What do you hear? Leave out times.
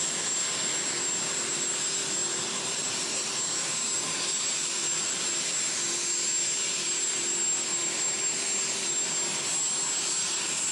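Jet engines of the taxiing Boeing 747 Air Force One (VC-25A) running at low taxi power. The sound is a steady rushing noise with a high whine and a lower steady hum.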